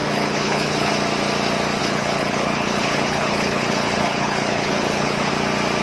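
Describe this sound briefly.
Petrol engine of a homemade band sawmill running steadily under load while the band blade cuts along a red box log.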